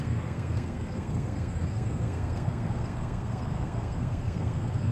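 Outdoor ambience: insects trilling steadily at a high pitch, with short chirps repeating two or three times a second over a constant low rumble.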